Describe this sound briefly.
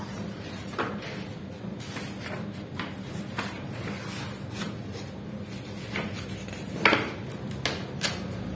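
Pages of a book being turned by hand: a series of soft paper swishes and rustles.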